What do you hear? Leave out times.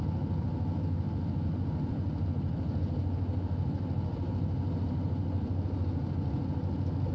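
Steady low rumble of a passenger train running at speed, heard from inside the carriage.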